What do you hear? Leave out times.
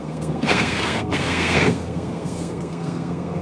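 A car's steady low engine and road hum heard from inside the cabin while driving slowly on snow.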